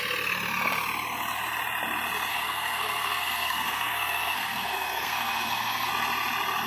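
Steady motor drone, a low hum under a whine that slowly wavers in pitch.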